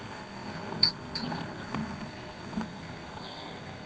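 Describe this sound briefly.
Common swifts moving about inside a wooden nest box, their wings and claws scrabbling against the boards and the dry nest material. Scattered light taps early on.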